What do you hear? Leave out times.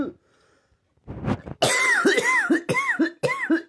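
A person coughing in several fits of quick, repeated coughs, with short silent pauses between the fits.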